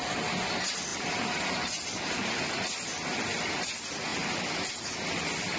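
Automatic can-lid production line running, with punch presses stamping and piercing lids. It makes a dense mechanical clatter that swells and dips about once a second.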